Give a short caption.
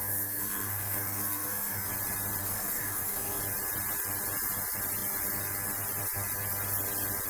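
Ultrasonic cleaner's transducer running in a water-filled tank: a steady buzzing hum with a strong hiss that starts and cuts off abruptly. It is largely interference in the audio, which had been expected from the cleaner's roughly 20 kHz drive.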